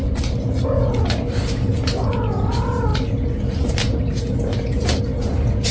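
A domestic cat meowing: a short call about a second in, then a longer call that wavers up and down in pitch about two and a half seconds in.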